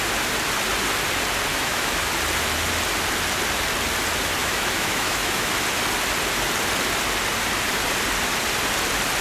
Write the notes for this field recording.
Sounds from the artificial waterfall at 601 Lex Ave - recorded at the sunken plaza level.